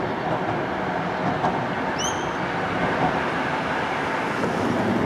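A W-class tram rolling along street tracks, mixed with steady road traffic. A brief high chirp comes about one and a half seconds in.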